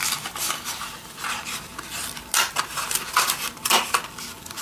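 Small cardboard product box being opened by hand: rustling and scraping of the cardboard, with a few sharp snaps, the loudest about two and a half and four seconds in.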